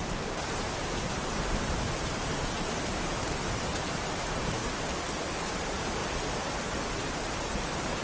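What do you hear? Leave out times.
Steady rain with rolling thunder.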